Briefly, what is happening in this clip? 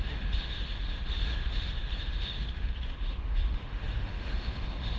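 Motorbike riding along at a steady speed: engine running under wind rumble on the microphone and a steady hiss.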